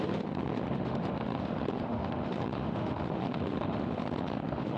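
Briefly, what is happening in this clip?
Wind rushing over an action camera's microphone on a road bike descending at 30 to nearly 40 mph: a steady roar with no breaks.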